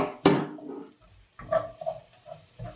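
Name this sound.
chopsticks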